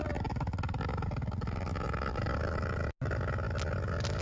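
Dirt bike engine running hard under load as it climbs a steep, rutted dirt trail, the rear tyre spinning and throwing up loose soil. The sound drops out completely for a moment about three seconds in.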